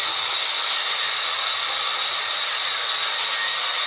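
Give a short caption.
Sawmill band saw running and cutting a wooden board, a loud steady hissing whine with a few sharp clicks.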